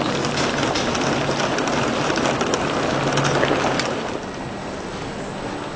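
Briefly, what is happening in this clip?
Water boiling hard in a ramen noodle boiler, a steady bubbling hiss with fine crackles while noodles cook in the strainer baskets.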